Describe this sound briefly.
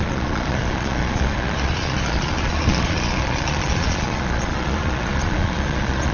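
Steady low outdoor rumble.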